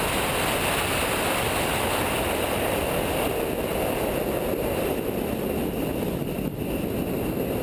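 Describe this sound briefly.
Track car driven hard on a circuit: engine and road-and-wind noise, swelling and easing as the car accelerates and slows through the corners.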